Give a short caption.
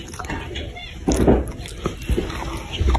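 Miniature schnauzer gnawing a chew: faint, scattered crunches and clicks of its teeth on the chew.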